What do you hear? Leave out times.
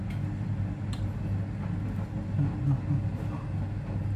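Washing machine running in the background with a steady low hum, with scattered small clicks from eating by hand.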